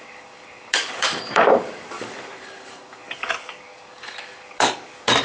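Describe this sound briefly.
Sharp metallic clicks and clanks from a torque wrench and flange-holding tool while the rear drive flange nut of a Nissan Patrol TX12a transfer case is tightened in steps.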